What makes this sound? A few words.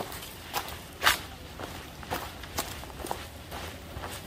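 footsteps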